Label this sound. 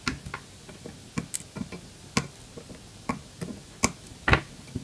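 hand tools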